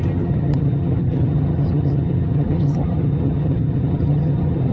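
Airliner cabin noise during landing: a steady low rumble of the engines and airflow as the jet comes down onto the runway and rolls along it.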